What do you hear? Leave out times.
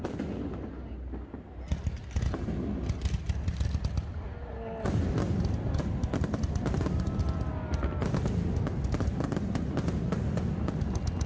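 Aerial fireworks exploding.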